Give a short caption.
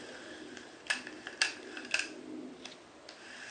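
Spinning fishing reel being worked by hand.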